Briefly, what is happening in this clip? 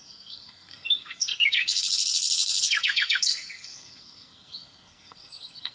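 A songbird singing.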